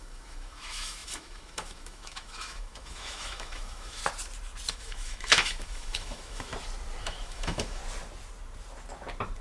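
Irregular rustling and crinkling of paper and bedding as a small book is picked up and handled, with about a dozen short sharp rustles, the loudest about five seconds in, over a low steady hum.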